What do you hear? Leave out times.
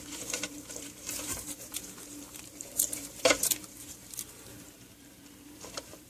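Irregular light scratching, rustling and clicks from small movements over the bark-chip substrate of a frilled dragon's enclosure. They come in short clusters, with a faint steady low hum underneath.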